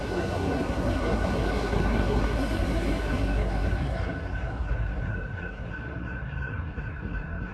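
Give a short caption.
A Nathan K5LA five-chime train horn sounds the grade-crossing pattern, long, long, short, long, over the ringing of the crossing bells.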